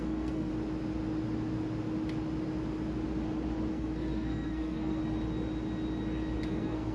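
Steady hum of a stationary EMU3000 electric multiple unit standing at an underground platform, with a constant low tone over a rumbling background and a few faint ticks.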